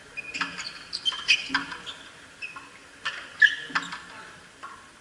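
Frontenis rally: sharp, irregular cracks of the rubber ball struck by strung rackets and slamming off the front wall and floor, each with a short echo, mixed with brief high squeaks of sneakers on the court surface.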